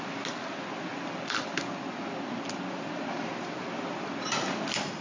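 Kitchen scissors snipping through cooked king crab shell: about six sharp, separate clicks and crunches, the loudest a little before the end, over a steady background hum.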